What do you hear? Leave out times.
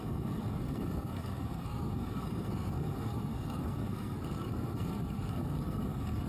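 Steady low rumble of a bicycle ride picked up by a handlebar-mounted GoPro Hero 2: wind on the microphone mixed with tyre and road vibration on wet pavement.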